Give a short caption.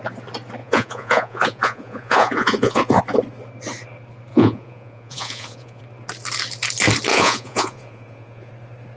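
Hands tearing the cellophane wrap off a trading-card hobby box, opening the cardboard box and handling the plastic-wrapped card packs. The sound is irregular crinkling, rustling and tearing with short louder bursts, over a faint steady low hum.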